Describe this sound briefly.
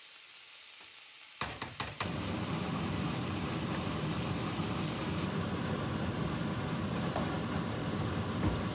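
Vegetables sizzling in a hot nonstick wok as they are stir-fried with a wooden spoon.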